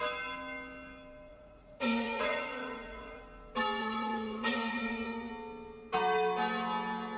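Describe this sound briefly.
A ring of five Ambrosian-system church bells tuned E3, F#3, G#3, A3 and B3 (four cast by Capanni, the A3 by Pruneri) is rung in concerto style.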